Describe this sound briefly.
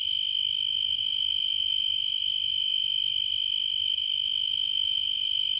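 A steady, unbroken chorus of trilling insects, high-pitched and even.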